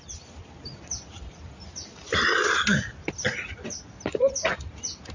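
A man's single short cough about two and a half seconds in, with a few faint clicks and knocks after it.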